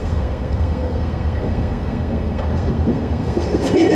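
Low steady hum of room tone in a large hall while waiting in quiet, with a sharp knock near the end.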